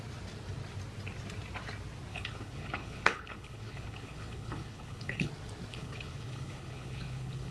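Close-up chewing and mouth sounds of a person eating, with scattered small clicks and a sharp click about three seconds in, over a steady low hum.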